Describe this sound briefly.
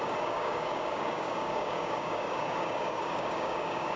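Lagun FTV-2S vertical mill's spindle running steadily at about 2100 RPM, driven by its 3 HP main motor.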